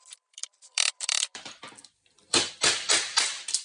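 Hammer driving a drywall screw, used as a punch, against the drilled-out rivets of a car door window regulator to knock them out: a few light metallic clicks, then five quick, sharp strikes in about a second.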